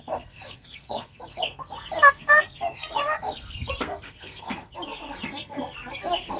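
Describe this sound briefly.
Many chicks peeping continuously in quick, high, falling chirps, with hens clucking now and then in lower, louder calls.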